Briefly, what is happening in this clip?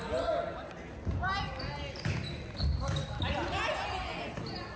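Indoor volleyball rally on a hardwood gym court: the ball is struck several times, with sharp hits echoing in the hall, amid players' shouts and calls.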